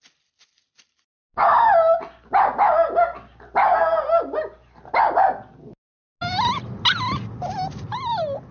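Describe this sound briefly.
A puppy whining and yelping in a run of short, high cries, each sliding down in pitch.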